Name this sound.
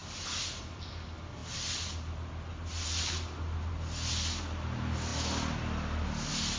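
broom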